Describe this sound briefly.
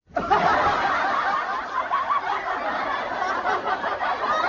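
Laughter from a crowd of many people, a laugh-track effect, in two stretches.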